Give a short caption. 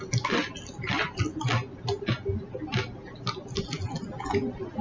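A person eating fried chicken close to the microphone.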